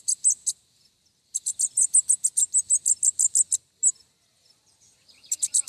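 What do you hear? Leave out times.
Caged bananaquit (sibito) singing.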